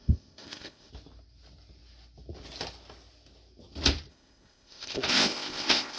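Plastic packaging bags crinkling and rustling as clothes are handled, with a sharp snap about four seconds in and heavier, continuous rustling from about five seconds in.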